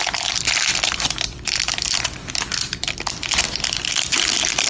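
Plastic cellophane wrap on a pack of baseball cards crinkling and crackling as fingers pick at it and peel it open, an irregular run of many small crackles.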